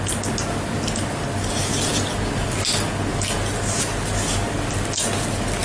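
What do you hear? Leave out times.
Chicken nuggets being eaten: scattered wet mouth smacks and clicks while chewing.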